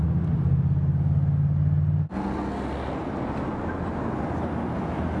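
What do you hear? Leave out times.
A motor vehicle's engine running steadily with a low drone, heard from close by while moving along the road.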